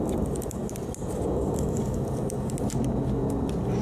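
A steady low mechanical hum, with scattered light clicks and small metallic taps over it.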